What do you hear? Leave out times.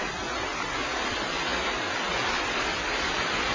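Steady hiss of a TIG welding arc burning on steel.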